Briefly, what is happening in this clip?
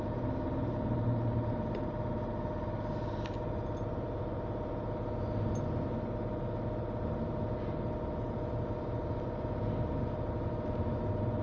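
A steady engine-like hum runs throughout with a few held tones.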